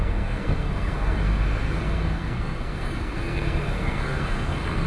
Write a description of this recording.
Start small roadway, Then came the main road, Walking across the different streets, Traffic Sound, Motorcycle sound, Binaural recordings, ( Proposal to turn up the volume ), Zoom H4n+ Soundman OKM II